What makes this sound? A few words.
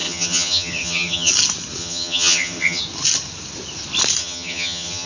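cow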